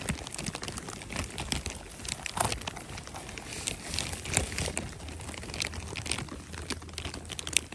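Irregular crinkling and crackling: a plastic rain cape rustling and dry reindeer lichen and pine-needle litter crunching as a hand works a porcini mushroom out of the ground.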